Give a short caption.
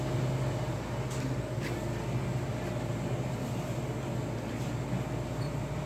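Steady low machinery hum of a shop's ventilation, with a constant faint tone above it and a few light clicks.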